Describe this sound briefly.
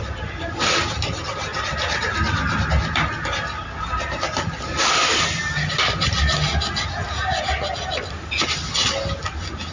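Colour pencil being scribbled back and forth on paper: a faint, steady rubbing, broken by a few soft knocks.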